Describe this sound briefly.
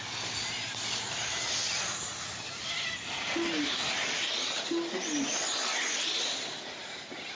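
Radio-controlled electric touring cars racing on an asphalt track.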